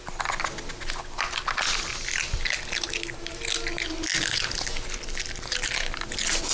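Small dog crunching and chewing dry kibble taken from a plastic treat puzzle, with irregular sharp clicks and clacks of the puzzle's plastic flip-lids as it noses them open.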